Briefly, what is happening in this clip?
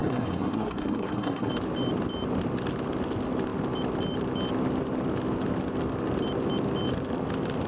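Road and engine noise inside a moving car, steady throughout, with a low hum that comes in for stretches.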